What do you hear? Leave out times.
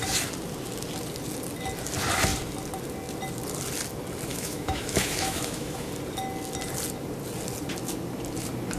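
A silicone spatula scraping and folding stiff chocolate cookie dough against the sides of a glass mixing bowl, in faint, irregular strokes.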